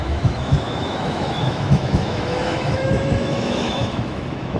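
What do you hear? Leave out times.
A city tram running close by on street rails.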